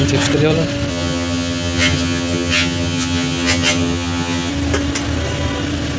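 A wire skimmer and ladle clinking against large steel cooking pots a few times, in short sharp clicks, over a steady low hum.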